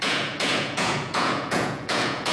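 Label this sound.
hammer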